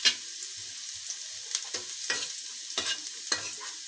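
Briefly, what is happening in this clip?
Chopped garlic frying gently in hot ghee in a metal pan, a steady light sizzle, with a metal spatula scraping and knocking against the pan at irregular moments as it is stirred.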